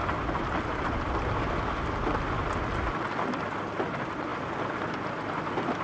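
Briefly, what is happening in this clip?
Steady rain falling, an even patter with fine drop ticks.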